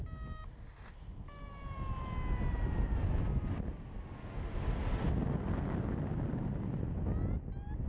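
Paragliding variometer beeping over heavy wind rush on the microphone. There is a long tone that slides slowly downward, then near the end a run of short beeps that climb in pitch, the vario's signal of rising air.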